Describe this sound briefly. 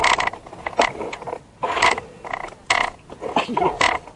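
Mountain bike being wheeled by hand: irregular clicks and clacks from the bike.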